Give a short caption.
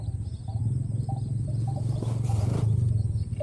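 Rural outdoor ambience: small birds chirping over a steady high-pitched insect drone and a low rumble.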